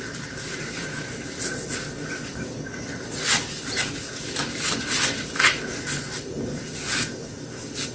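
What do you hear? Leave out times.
Paper towel rubbing across a whiteboard, wiping off dry-erase marker lines in an irregular string of short, faint swipes.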